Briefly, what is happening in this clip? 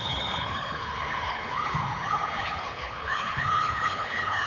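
Volleyball rally: the ball struck in sharp thuds off arms and hands, under steady shouting and cheering from girls' voices and the crowd.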